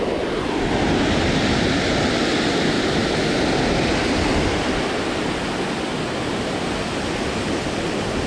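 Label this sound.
river water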